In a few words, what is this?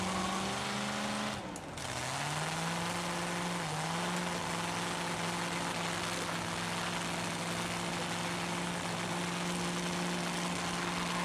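race car engine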